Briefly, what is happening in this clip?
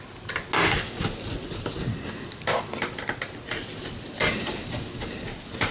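Mini Phillips screwdriver driving the small screws of a laptop's bottom cover back in: faint, irregular clicks and ticks of the bit and screws, with a few short stretches of soft scraping and handling.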